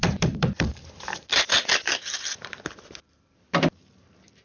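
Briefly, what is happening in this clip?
Close-miked food-preparation sounds in quick succession.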